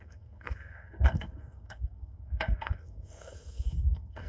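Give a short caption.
Irregular scuffs, rustles and knocks as a rope is hauled up off a concrete bridge deck.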